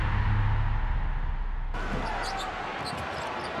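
The deep, fading tail of a TV sports intro sting, a low boom and whoosh. About two seconds in it cuts to arena sound: crowd noise with a basketball being dribbled on the hardwood court.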